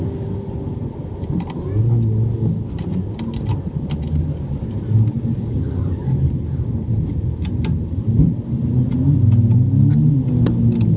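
Sharp metallic clicks and clinks of a wrench turning a bicycle crank puller on the crank arm, over an engine running, its pitch rising and falling a few times.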